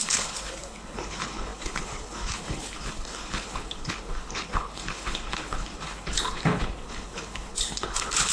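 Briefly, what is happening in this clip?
A person biting and chewing a crisp homemade snack close to the microphone: irregular crunches and small crackles.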